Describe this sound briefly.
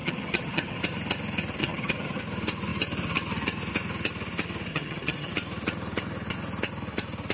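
Vespa PX scooter's single-cylinder two-stroke engine idling steadily, with an even, fast beat.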